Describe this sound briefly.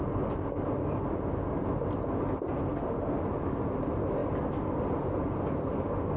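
Running noise of a JR Hokkaido 731 series electric multiple unit with a Hitachi IGBT VVVF inverter, heard from inside the car: a steady rumble of wheels on rail and motor noise.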